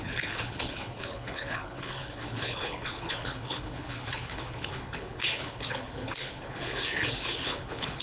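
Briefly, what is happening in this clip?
Close-up eating sounds: bites and chewing of a fried sweet pastry, with many short, sharp crackling clicks scattered throughout, over a steady low hum.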